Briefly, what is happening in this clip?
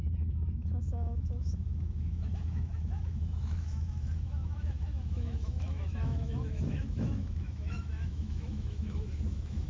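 Race car engines running, a loud steady low drone, with voices over it.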